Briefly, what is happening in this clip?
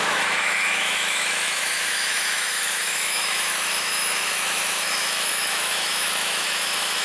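BG-6500 petrol generator's 13 hp four-stroke engine running steadily while powering electric angle grinders.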